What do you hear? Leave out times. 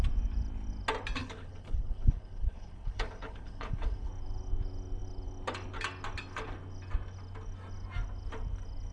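Insects chirping in a steady high pulse over a low steady rumble, with several short clusters of clicks and knocks.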